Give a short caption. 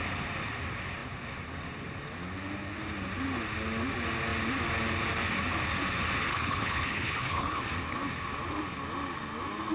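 Kawasaki SX-R 800 stand-up jet ski's two-stroke twin with a TBM dry pipe exhaust, running under way, its pitch rising and falling as the throttle changes through turns. Water spray and wind hiss run underneath.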